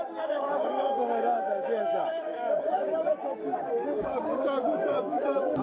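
A group of people talking loudly over one another: lively, overlapping crowd chatter with no single voice standing out.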